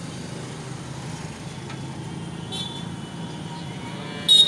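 A vehicle horn gives two short toots: a faint one about midway and a much louder one near the end, over a steady low hum.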